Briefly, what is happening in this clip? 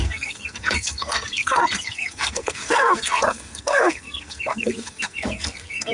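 Teetar (francolin) chicks peeping: a constant stream of thin, high, quickly falling cheeps.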